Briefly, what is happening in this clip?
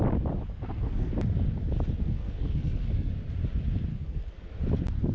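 Wind buffeting the microphone: a loud, gusty low rumble with no words.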